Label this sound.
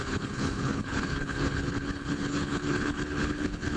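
motorcycle engine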